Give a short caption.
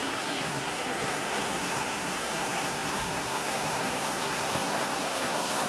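Muddy stream in flood after heavy storm rain, rushing fast and churning over rapids in a steady roar of water.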